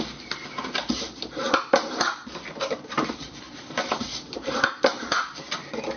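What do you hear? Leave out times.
Bone folder scraped firmly along the score lines of a sheet of designer paper to crease the folds, in a run of quick irregular strokes with paper rustling and light knocks as the sheet is handled and turned.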